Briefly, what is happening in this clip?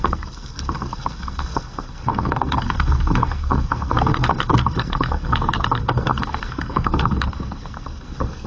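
Solid plastic wheels of a homemade PVC kayak cart rolling, with the cart frame and kayak hull rattling and knocking as it bumps along.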